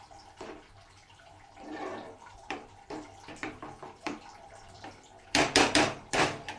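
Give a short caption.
A metal spoon stirring rice in bubbling sugar syrup in a pan, wet stirring with scattered clicks of the spoon against the pan.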